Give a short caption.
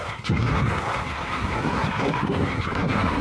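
Water splashing and sloshing as hands churn and scoop in shallow water, groping for fish, with wind buffeting the microphone.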